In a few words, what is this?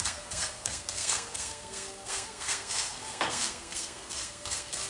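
paintbrush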